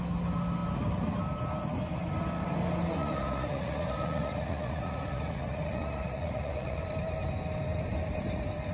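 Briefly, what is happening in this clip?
Heavy diesel engines running.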